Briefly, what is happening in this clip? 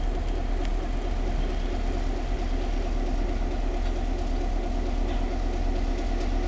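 Diesel-electric locomotive engine idling steadily, a low, even hum.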